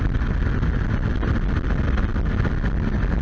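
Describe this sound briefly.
Steady rush of wind and road noise with an engine droning underneath, from a vehicle moving at speed.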